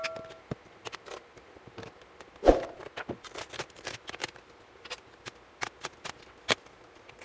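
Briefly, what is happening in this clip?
Dell Inspiron laptop's plastic display bezel being pried loose by hand: a run of small clicks and snaps from its clips.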